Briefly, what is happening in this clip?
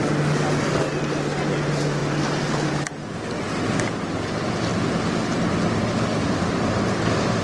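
Wind buffeting the microphone over choppy river water.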